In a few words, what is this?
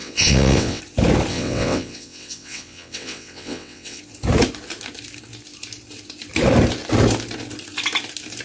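budgerigar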